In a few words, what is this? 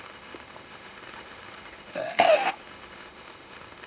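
cough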